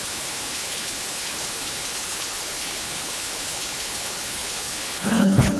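Television static: a steady, loud white-noise hiss. About four and a half seconds in it cuts off with a click, and voices singing a held chord begin.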